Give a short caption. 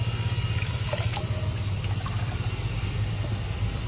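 Shallow pond water sloshing and splashing softly now and then as a person wades and drags a long pole through it, over a steady high-pitched insect drone.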